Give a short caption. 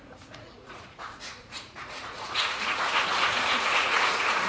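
Audience applauding.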